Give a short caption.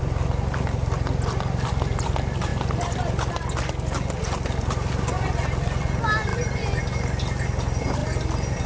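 Outdoor street sound with a steady low rumble and some voices.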